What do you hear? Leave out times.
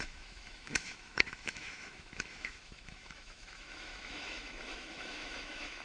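Steady hiss and scrape of sliding fast down a groomed ski run, heard close to the microphone.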